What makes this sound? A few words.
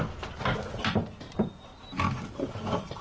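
drill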